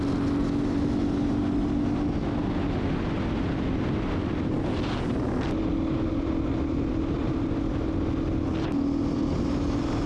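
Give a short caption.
Dirt bike engine droning steadily at highway cruising speed, with wind rushing over the microphone.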